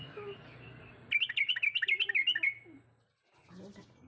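Yellow-vented bulbul singing one quick phrase of about a dozen fast chattering notes, lasting a little over a second and starting about a second in.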